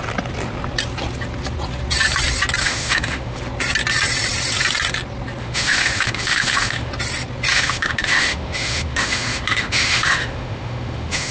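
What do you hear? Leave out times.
Rust-Oleum 2X Ultra Cover aerosol spray paint can spraying in many short hissing bursts with brief pauses between them, and an occasional sharp click.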